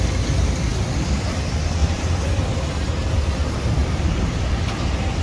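Steady low rumble of street traffic from cars on the road.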